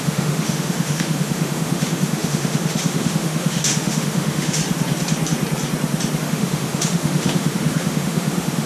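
A steady low mechanical hum with a fast flutter, with scattered light clicks and taps as the poured canvas is handled and tilted, and one sharper tap about three and a half seconds in.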